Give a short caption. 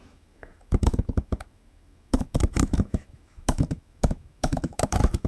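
Computer keyboard typing.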